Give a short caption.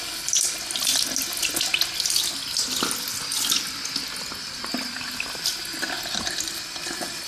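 Tap water running and splashing, with irregular sharp splashes and small clicks throughout, as water is run over hair to rinse out conditioner.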